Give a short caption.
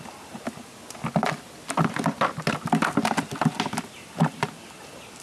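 Live fish flapping and splashing in a red plastic bucket of shallow water, in three spells of rapid slaps and knocks with quiet gaps between.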